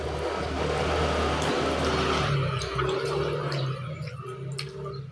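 Close-up wet mouth sounds of eating creamy spaghetti carbonara: chewing and slurping, loud and dense for about four seconds, then fading to softer scattered smacks and clicks.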